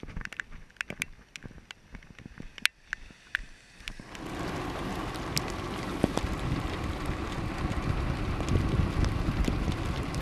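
Hail pellets ticking sharply and irregularly on and around the camera. About four seconds in, a steady rumble of a car on a wet road takes over, growing slowly louder, with hail still tapping through it.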